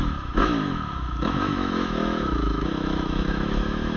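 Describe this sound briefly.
Dirt bike engine being ridden over a rough trail, the revs rising and falling repeatedly with brief throttle-offs. Clatter and knocks come from the bike over stones and ruts.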